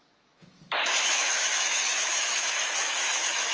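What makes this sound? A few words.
helicopter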